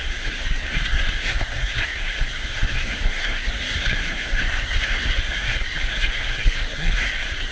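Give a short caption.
Fat-tyre mountain bike riding over a packed-snow trail: a steady rumble and hiss of tyres and drivetrain.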